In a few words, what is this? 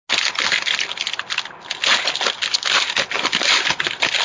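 foil wrapper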